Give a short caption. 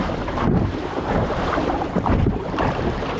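Kayak paddles dipping and pulling through seawater.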